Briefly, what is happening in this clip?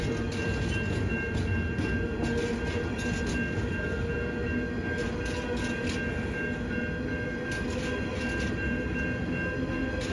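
Freight train hopper wagons rolling past, wheels clicking irregularly over the rail joints above a steady rumble. A steady high whine runs throughout, and a lower hum slowly rises in pitch.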